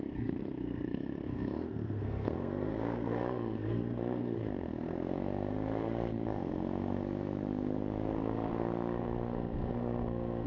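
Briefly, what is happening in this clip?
A 125cc pit bike engine running under way, its pitch rising and falling again and again as it revs up and eases off.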